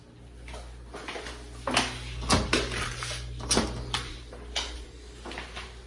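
Scattered knocks and clicks over a steady low hum, the loudest about one and a half to three and a half seconds in: footsteps on a tile floor and handling of a handheld phone.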